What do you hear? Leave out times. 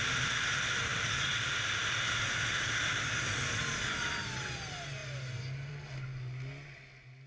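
Polaris Indy 500 snowmobile's two-stroke engine running hard at speed, over a steady rush of wind and track noise.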